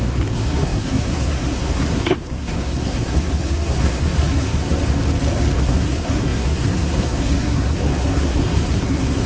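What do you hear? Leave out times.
Steady rumble and hum inside a coal train locomotive's cab while running, with several steady humming tones over a low rumble.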